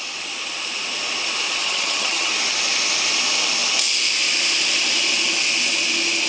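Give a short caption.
Knife belt grinder running at full speed with steel pressed against the belt: a steady, loud grinding hiss over the motor's hum under load.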